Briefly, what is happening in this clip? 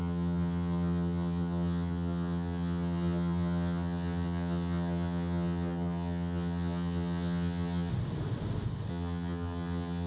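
Heavy rain falling on a moving car's windshield and body, heard from inside the car over steady tyre and road rumble on the wet highway.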